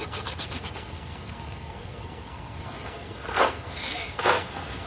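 Scythe swishing through tall grass: two long swings near the end, just under a second apart, after a quick run of short rustling strokes near the start.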